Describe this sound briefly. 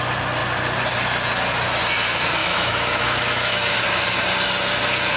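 Peterson WPF swing-blade sawmill's engine running at working speed while its circular blade cuts through a log, a steady engine note mixed with cutting noise.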